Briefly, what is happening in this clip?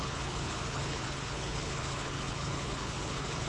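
Helicopter in flight: a steady, loud drone of engine and rotor.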